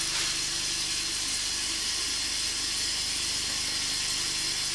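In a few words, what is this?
water tap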